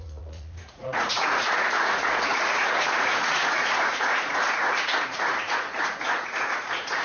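The jazz quintet's last chord, with a low double-bass note, rings on and stops about half a second in; then the audience breaks into applause.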